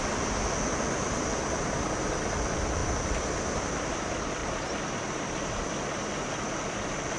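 Steady rushing outdoor background noise, even and without distinct events, with a thin steady high-pitched hiss above it.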